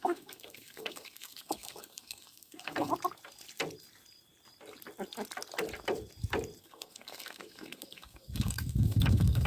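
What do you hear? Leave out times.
Chickens pecking and drinking at a shallow metal water basin: many sharp taps of beaks on the metal and in the water.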